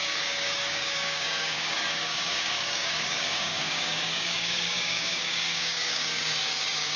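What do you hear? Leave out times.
Angle grinder with a polishing wheel running steadily against a stainless steel railing tube, a dense grinding hiss over a motor whine whose pitch wavers as the wheel is pressed on and eased off.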